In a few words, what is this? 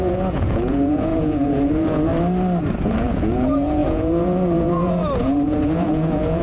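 UTV engine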